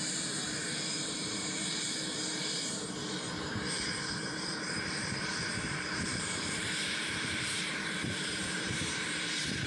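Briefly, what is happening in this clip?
Helicopter turbine engine running steadily on the ground: a constant rush with an even high whine.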